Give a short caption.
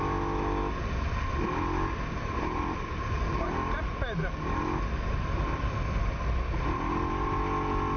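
Segway Snarler 570 ATV's single-cylinder engine running under way on a dirt trail, its pitch rising and falling with the throttle.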